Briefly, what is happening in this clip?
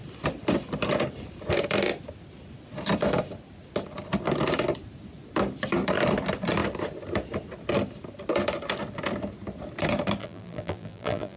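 Plastic Lego Technic beams and connectors being handled and pressed together: irregular small clicks and rattles.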